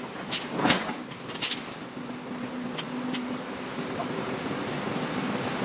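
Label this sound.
metalwork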